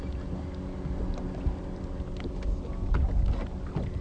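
Wind rumbling on the camera microphone over a steady low hum, with scattered light clicks and knocks.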